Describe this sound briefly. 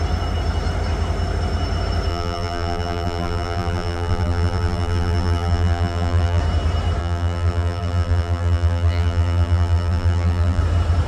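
Diesel-hauled passenger train creeping along the platform.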